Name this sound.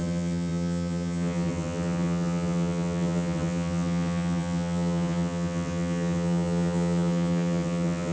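mains hum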